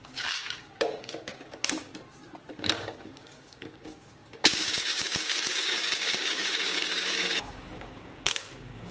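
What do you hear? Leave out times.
Kissen personal blender grinding almonds into powder.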